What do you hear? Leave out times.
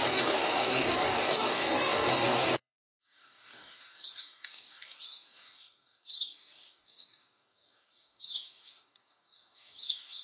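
A metal lathe runs loudly and steadily while a tool cuts a small spinning part.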